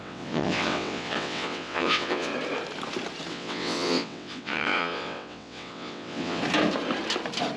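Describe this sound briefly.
Plastic-tray wheelbarrow being tipped and handled among yard rubble and brush: irregular clatter and scraping.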